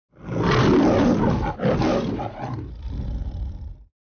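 The MGM logo's lion roar. A loud roar starts about half a second in, a second roar follows after a brief break near the two-second mark, and a lower growl trails off and cuts out near the end.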